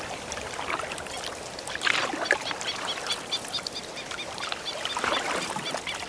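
Wooden canoe paddle dipping and pulling through lake water every few seconds, with a short run of quick high bird chirps about two and a half seconds in.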